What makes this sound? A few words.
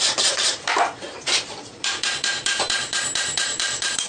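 hammer on anvil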